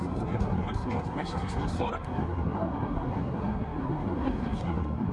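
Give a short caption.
Infiniti Q50 driving at speed, heard inside the cabin: a steady low engine drone with tyre and road noise.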